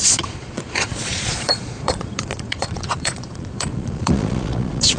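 Sharp, irregular clicks and chinks of shell being cracked and chipped open by hand on a rock, with a couple of short crunching scrapes.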